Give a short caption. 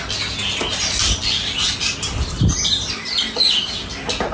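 Many caged songbirds chirping and calling over one another in quick, overlapping notes.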